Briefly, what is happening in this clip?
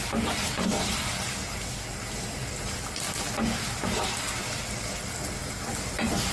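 Wooden spatula stirring chilli con carne in a frying pan, with irregular scrapes and knocks against the pan over the steady sizzle of the simmering mince-and-tomato sauce.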